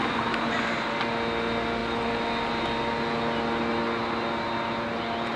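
A vehicle engine idling: a steady, unchanging hum.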